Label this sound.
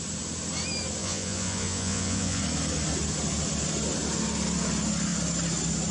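vehicle engine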